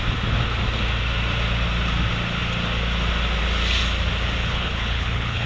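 A fishing boat's engine runs with a steady low hum under a constant rush of wind and water. A short hiss comes about three and a half seconds in.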